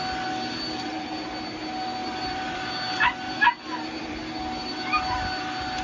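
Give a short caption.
Shark Flex vacuum running steadily over a rug, with a constant high motor whine.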